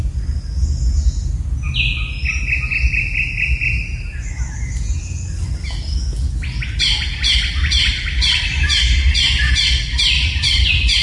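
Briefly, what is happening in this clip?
Birds chirping and singing in quick runs of repeated high notes, with short pauses between runs, over a steady low rumble.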